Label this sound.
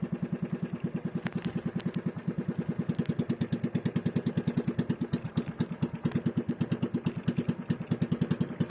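boat engine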